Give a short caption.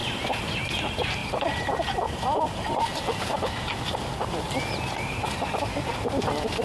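A flock of hens clucking as they forage: many short, low clucks overlapping, with scattered clicks and rustles in dry leaves.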